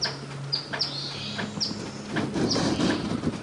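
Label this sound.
bird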